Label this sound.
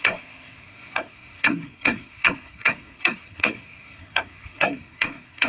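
hammer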